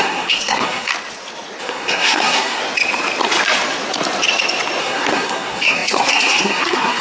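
Tennis rally on a hard court: a serve, then rackets striking the ball and the ball bouncing, in a run of sharp pops every half second to a second, with short high squeaks from shoes between some of the hits.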